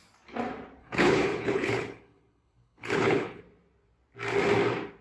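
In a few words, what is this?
chair scrape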